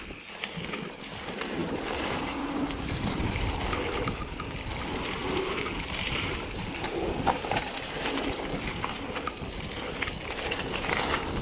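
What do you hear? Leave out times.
Mountain bike riding down a dirt trail: continuous tyre noise and rattling of the bike over rough ground, with wind on the microphone.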